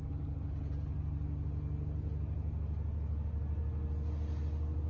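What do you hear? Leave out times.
Alexander Dennis Enviro 400 double-decker bus heard from inside the lower saloon while driving: a loud, steady low engine rumble.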